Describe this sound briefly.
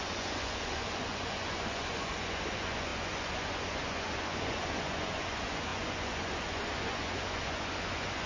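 Indoor fountain's water jet and stepped cascades splashing, a steady rushing hiss.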